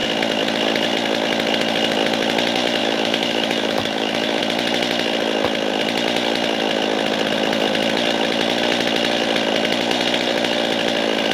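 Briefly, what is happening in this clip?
A motor-driven machine running steadily at high speed.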